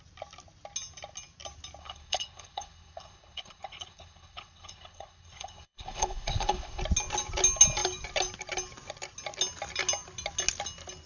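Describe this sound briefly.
Cattle grazing close by: repeated crisp clicks and crunches of dry grass being torn and chewed.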